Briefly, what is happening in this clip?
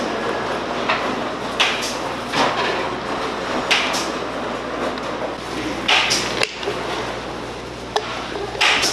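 A metal coconut scraper scraping soft flesh from inside a young coconut shell.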